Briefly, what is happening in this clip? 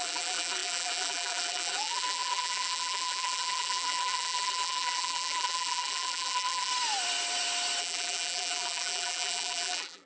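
Magimix countertop blender running on its automatic soup programme, blending hot carrot soup.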